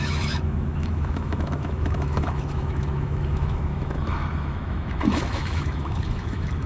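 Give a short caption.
A hooked redfish fought to the side of a kayak: splashing at the surface, short whirring bursts of the reel being wound, and a few sharp knocks on the kayak, over a steady low rumble.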